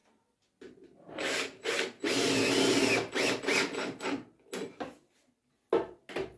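Cordless drill driving a screw into a wooden board: short trigger bursts, one steady run of about a second, then several brief pulses as the screw seats. A couple of sharp knocks follow near the end.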